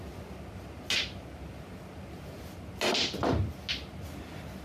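Cue tip striking the cue ball on a small tabletop pool table, one sharp click about a second in, then the loudest part around three seconds in: a quick run of sharp clacks as the balls knock against each other and the table's rails.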